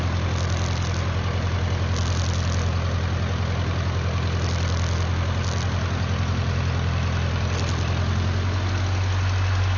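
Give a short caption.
Antique tractor engine running at low speed with a steady chug.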